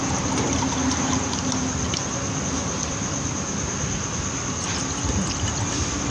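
Orange drink being poured from a plastic bottle into a stainless steel tumbler, a steady trickle of liquid, over a constant high-pitched whine and low hum in the background.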